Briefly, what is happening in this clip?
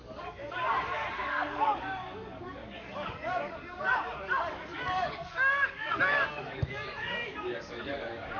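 Indistinct voices of football players and spectators calling out and chattering around the pitch, none of the words clear.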